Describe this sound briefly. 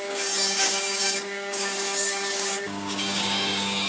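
Bench motor spinning a white buffing wheel with a steady hum, while the willow of a cricket bat is pressed against it. The hiss of the wheel rubbing on the wood comes and goes as the bat is turned and moved.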